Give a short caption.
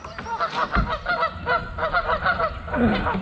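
Geese honking over and over, many short calls overlapping.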